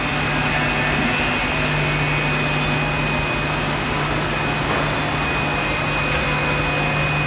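Holztek Tectra 328 CNC panel saw and its dust extraction running steadily, with a constant low hum and a thin high whine over an even rush of air.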